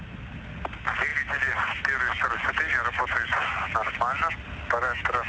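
Air-to-ground radio voice in Russian, with a steady low rumble beneath it.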